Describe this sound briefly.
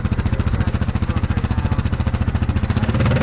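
2018 Yamaha Grizzly 700 ATV's single-cylinder four-stroke engine running at low speed with an even, rapid pulse.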